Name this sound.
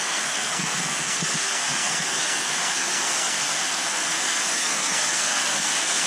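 water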